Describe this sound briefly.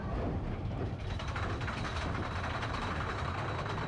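Mine-train roller coaster cars running along the track with a steady low rumble and rattle.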